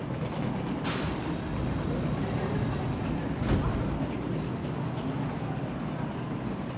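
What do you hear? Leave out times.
Kintetsu commuter train's pneumatic doors closing.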